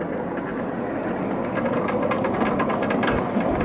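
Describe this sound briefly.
Ride-on 5-inch gauge Whitcomb model locomotive running along its garden track: a steady rumble of the train and its steel wheels on the rails.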